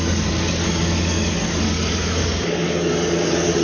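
Steady cabin drone of a Dash 8-400 turboprop's engines and propellers, heard from inside the aircraft's lavatory. The low hum shifts about two-thirds of the way through, its deepest part dropping away as a higher steady tone comes in.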